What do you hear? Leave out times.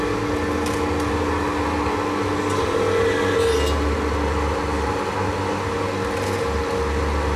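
680B enamel wire stripping machine running steadily, its electric motor and belt-driven stripping head humming.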